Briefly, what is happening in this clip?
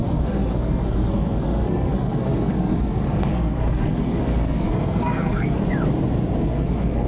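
Cabin noise of a Boeing 737-300 airliner in flight, heard from a window seat over the wing: a steady, loud low rumble of its CFM56-3 turbofan engines and the airflow over the fuselage.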